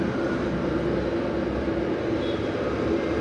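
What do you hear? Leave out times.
Steady background hum with a faint constant tone.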